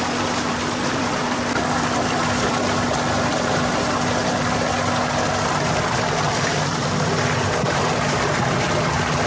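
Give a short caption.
Heavy stream of water gushing from a pipe into a concrete tank: a steady, continuous rush with a steady hum underneath.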